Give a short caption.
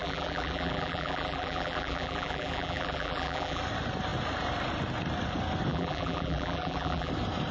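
Fiat 480 tractor's three-cylinder diesel engine running steadily under load, pulling a tine cultivator with a spiked roller through tilled soil.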